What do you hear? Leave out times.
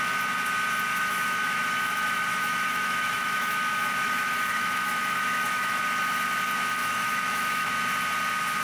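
Gildemeister N.E.F. 480 CNC lathe turning a metal part under coolant, running with a steady whine of several high tones over a low hum.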